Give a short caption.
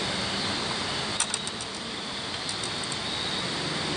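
Steady rushing noise of flowing river water, with scattered light clicks and knocks from handling gear, several close together in a few short clusters.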